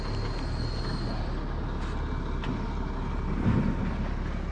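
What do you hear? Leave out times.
Steady low rumble of a truck engine running.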